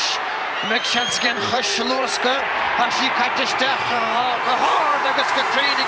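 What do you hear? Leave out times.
Match commentary: a man's voice talking continuously over steady background crowd noise from a football ground, with a few short knocks.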